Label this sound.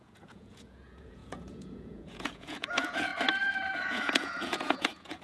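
rooster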